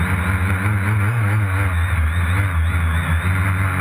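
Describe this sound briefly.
Quadcopter's electric motors and propellers heard from a camera mounted on the drone itself: a loud, steady buzz whose pitch wavers up and down.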